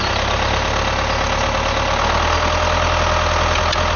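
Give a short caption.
Tractor engine running at a steady idle.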